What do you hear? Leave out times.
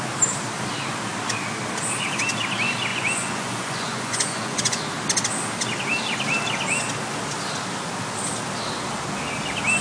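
Many hummingbirds at backyard feeders making thin, high chip notes over and over.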